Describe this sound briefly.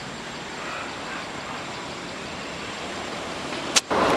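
Birds chirping in the tree canopy.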